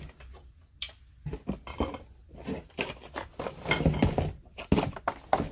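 Irregular clicks, knocks and short rustles of small objects being handled on a tabletop.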